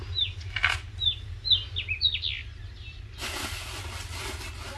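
A bird calling a short series of quick falling chirps in the first half, over a steady low outdoor rumble; about three and a half seconds in, a rush of hissing noise lasts for a second and a half.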